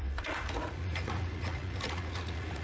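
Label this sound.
wire handling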